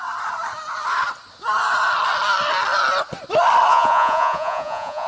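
Three long, high screams in a row, the last one trailing off.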